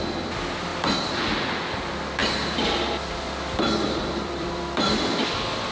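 Flat dies of an open-die forging machine striking a red-hot steel billet five times, about one blow every second and a quarter. Each blow is a sharp metallic bang with a brief ring, over a steady machine hum.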